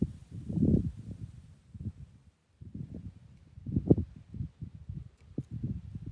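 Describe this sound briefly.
Irregular low thumps and rustling from footsteps on a rocky, loose-soiled bank and the handling of a hand-held camera, with a few sharper knocks.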